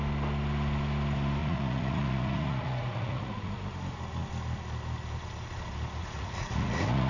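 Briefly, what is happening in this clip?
Freshly restored 1969 Reliant Regal's small four-cylinder engine running just after being fired up, speaker having said it is on choke. The note holds steady.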